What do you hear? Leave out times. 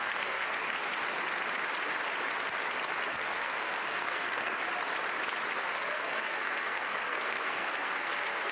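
Sustained standing ovation: a large audience applauding steadily in a big hall, without a break.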